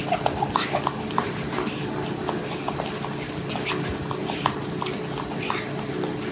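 Light, irregular clicks and taps of a metal fork in a ceramic bowl, with the soft mouth and chewing sounds of a young macaque eating cut fruit, over a low steady hum.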